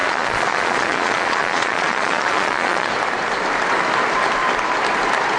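A crowd applauding, a dense, steady clapping that holds at one level throughout.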